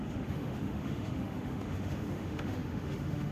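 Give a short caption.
Isuzu Panther's diesel engine and tyre noise droning steadily inside the cabin while it drives over a cracked, patched road, with scattered knocks and rattles from the rough surface.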